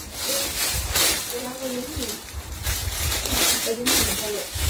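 Clear plastic garment bags crinkling and rustling as packs of wrapped trousers are handled and opened, with several sharper crackles. Faint voices in the background.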